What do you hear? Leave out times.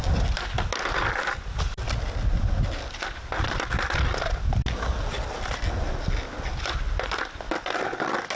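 Skateboard wheels rolling on rough asphalt, a steady rumble broken by several clusters of sharp clacks as the board's tail is popped and the deck and wheels slap back down during kickflip attempts.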